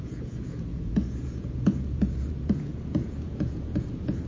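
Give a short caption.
Stylus nib faintly scratching and tapping on a pen display's screen as letters are drawn.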